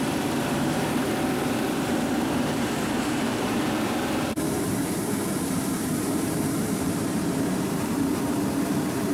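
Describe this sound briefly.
Steady, loud machinery noise from hot riveting work under a steel ship hull.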